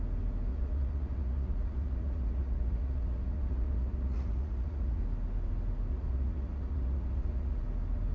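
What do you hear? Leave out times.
DB class 642 Desiro diesel railcar's underfloor diesel engine idling steadily, heard from inside the passenger compartment.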